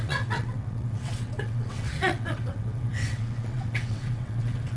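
Steady low hum in a small theatre, with scattered faint stirrings and chuckles from the audience and one slightly louder brief sound about two seconds in.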